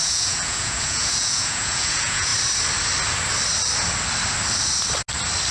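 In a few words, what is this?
insects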